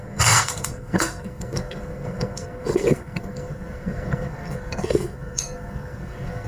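A person eating: four short, noisy slurping and sucking sounds as chicken is gnawed off the bone and rice porridge is sipped from a small bowl. The loudest comes under half a second in. Light clicks of chopsticks against the bowl come between them.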